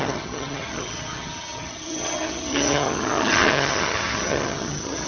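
Radio-controlled model helicopter flying overhead: steady high-pitched whine with rotor noise, swelling louder about three to four seconds in as it manoeuvres.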